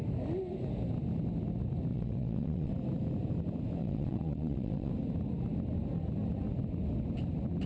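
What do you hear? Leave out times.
Many motorcycle engines running together in a large group of stopped bikes, several revving up and down at intervals over a steady idle.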